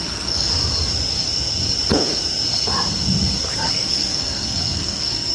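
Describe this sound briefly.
Crickets chirping steadily, a continuous high trill.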